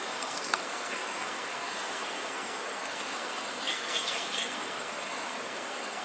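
Steady outdoor background noise, with a few short bird chirps about four seconds in.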